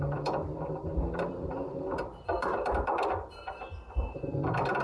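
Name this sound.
washing machine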